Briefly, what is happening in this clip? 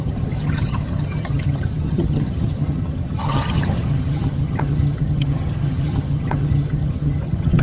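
Lake water sloshing and splashing in a few short bursts as a person wades waist-deep through shallow, weedy water, over a steady low hum.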